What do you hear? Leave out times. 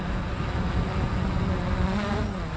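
Multirotor drone's electric motors and propellers buzzing steadily, heard from the camera on the craft.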